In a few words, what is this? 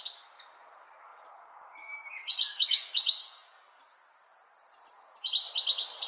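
songbird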